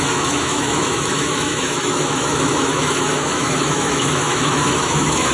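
Bathtub faucet running: a steady stream of water pouring into a tub with a shallow layer of water in it.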